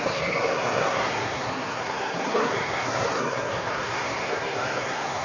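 Several electric RC off-road race cars of the modified class running together in a sports hall: thin, high-pitched motor whines that keep rising and falling as the cars accelerate and brake, over a steady rush of tyres on the track surface.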